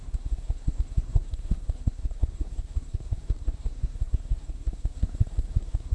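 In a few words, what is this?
dog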